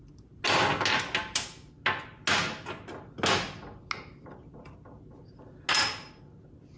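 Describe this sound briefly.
Small carburetor parts and a screwdriver being handled on a metal workbench as the carburetor's top cover is taken off.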